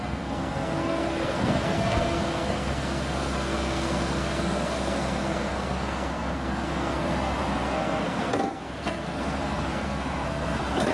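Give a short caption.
Komatsu PC138 excavator's diesel engine running under changing hydraulic load as the boom, arm and bucket work. Several sharp clanks and knocks come through over it.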